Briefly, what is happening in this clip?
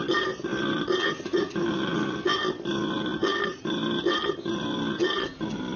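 Koala bellowing: one continuous low, rasping call made of rapid pulses.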